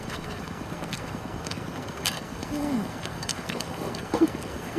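Chopsticks, spoons and a metal ladle clicking and clinking against ceramic bowls and a wok as several people eat noodle soup, in scattered sharp ticks, with a few short murmurs.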